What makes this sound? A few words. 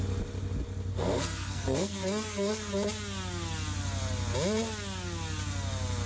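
dirt bike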